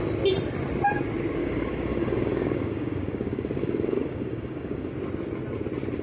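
Motorcycle engine running steadily while riding, heard from on the bike. Two short sharp sounds come about half a second and a second in, and the engine swells briefly about four seconds in.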